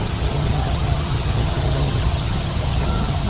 Tempelhofer Feld, Berlin, Deutschland - summer afternoon ambience
at the poplar trees, summer Sunday afternoon ambience with wind and lots of human activity in a distance
(Sony PCM D50, Primo EM172)